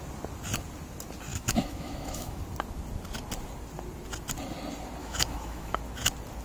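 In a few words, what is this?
knife whittling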